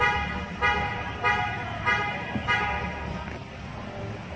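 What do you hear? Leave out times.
Car horn honking.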